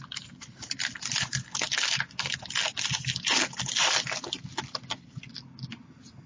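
Plastic wrapper of a Panini 2016 Classics football card pack being torn open and crinkled by hand: a dense run of crackles that thins out about five seconds in.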